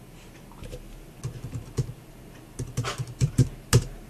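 Typing on a computer keyboard: a run of quick keystroke clicks, sparse at first and then faster, as a single word is typed.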